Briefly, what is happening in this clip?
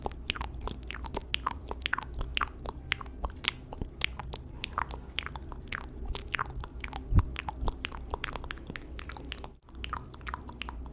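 Close-miked ASMR mouth sounds.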